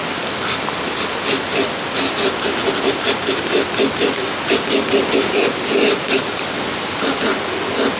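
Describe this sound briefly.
Graphite pencil scratching on paper in quick short strokes that come in flurries, as strands of hair are sketched in, over a faint steady hiss.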